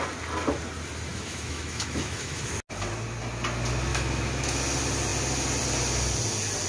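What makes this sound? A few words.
knocking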